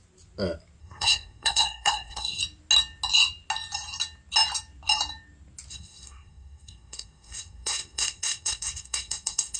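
Metal fork and spoon clinking and scraping against a dish of noodles: sharp, ringing clinks a few at a time, turning into a fast run of clinks near the end.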